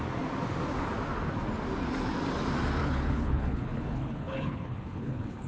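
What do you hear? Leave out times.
A car driving past on the street.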